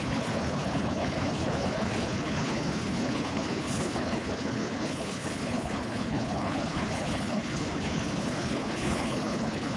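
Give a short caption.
Freight cars of a long Union Pacific freight train rolling steadily past at track side: a continuous loud rumble and clatter of wheels on rail, with occasional short sharp clicks.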